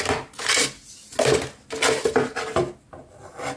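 Plastic kit parts and paper instructions being moved around inside a cardboard box. A series of rustles and light plastic clatters comes in uneven bursts, with a louder one near the end.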